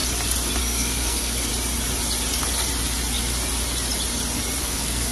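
Flat dough pastries frying in a pan: a faint, steady sizzle.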